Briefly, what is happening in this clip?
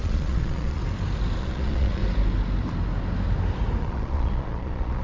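Steady low rumble of outdoor city background noise, with a few faint clicks and brief faint high chirps.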